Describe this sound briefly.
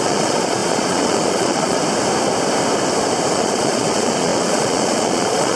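Steady rush of fast-flowing river water, an even noise without breaks.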